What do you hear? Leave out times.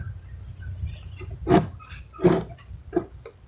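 Scattered light knocks and taps of wooden beehive parts being handled and set in place as the hive is closed up, about ten in all.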